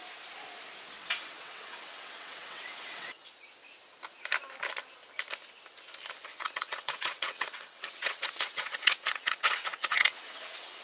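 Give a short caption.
Plastic packet of crispy-fry flour mix crinkling and rustling as it is shaken and tapped, the flour pouring out into a stainless steel bowl.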